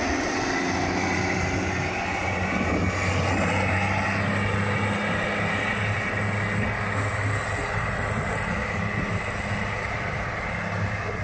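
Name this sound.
motor grader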